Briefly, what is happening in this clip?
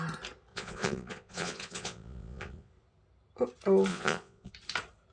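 Objects being handled and moved about on a craft desk while searching for scissors: scattered clicks and taps with a few dull thumps.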